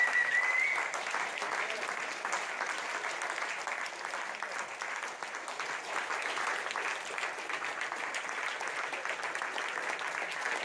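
Audience applauding: a steady crackle of many hands clapping, with a short whistle from the crowd about half a second in.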